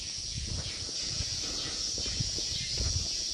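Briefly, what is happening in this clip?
Steady high-pitched drone of rainforest insects.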